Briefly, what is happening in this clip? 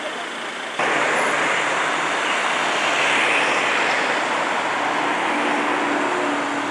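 Street traffic noise.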